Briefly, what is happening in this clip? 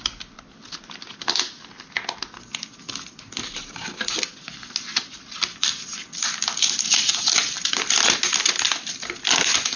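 Paper instruction leaflets and cards being handled and unfolded, rustling and crinkling in irregular bursts.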